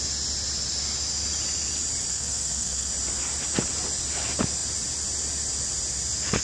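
A steady, high-pitched chorus of insects, with three short clicks about halfway through and near the end.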